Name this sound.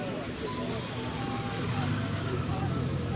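motorcycle engine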